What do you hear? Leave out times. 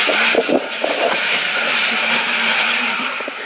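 Blender motor running steadily with a loud grinding rush as it crushes ice for shaved ice.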